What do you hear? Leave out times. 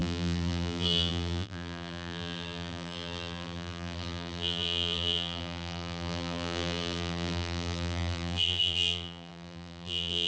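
Road traffic running steadily.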